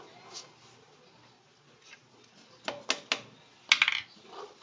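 A few sharp light metal clinks and taps, bunched about two and a half to four seconds in, from screws and a tool being handled against a motorcycle engine's alloy side cover.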